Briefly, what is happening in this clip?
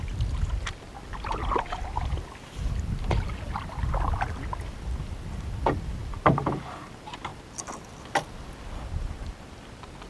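Canoe paddling: paddle strokes through calm water with dripping, and light knocks against the aluminum hull.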